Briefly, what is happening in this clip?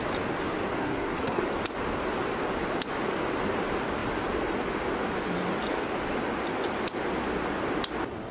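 Open wood fire burning under fish grilling on sticks: a steady hiss with scattered sharp crackling pops.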